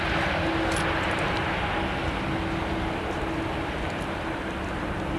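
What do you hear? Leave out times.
Boeing 787 airliner's jet engines running steadily as it rolls along the runway, an even rushing noise with a steady hum underneath.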